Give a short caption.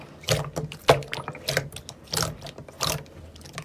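Hands squishing and kneading thick slime in a bowl.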